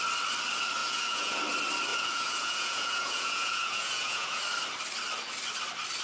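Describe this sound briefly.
Radio-controlled truck's motor and drivetrain whining steadily at full throttle while the truck is held in place, its wheels spinning in mud to pack the tyres.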